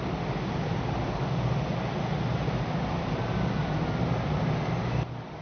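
Steady low rumbling background noise, with no speech, that drops away abruptly about five seconds in.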